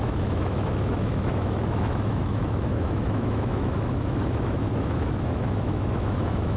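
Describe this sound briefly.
Harley-Davidson Roadster's 1202 cc V-twin engine running steadily at road speed, with wind rushing over the microphone.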